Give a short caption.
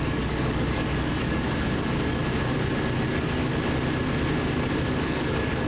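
Cabin noise of a Tecnam P2002 Sierra in flight: its Rotax four-cylinder engine and propeller make a steady, unchanging drone.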